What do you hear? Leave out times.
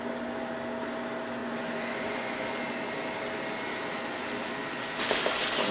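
Shark Powered Lift-Away vacuum running steadily with a constant motor whine, getting louder with hiss and clatter in several spells as it sucks up a pile of mixed floor debris.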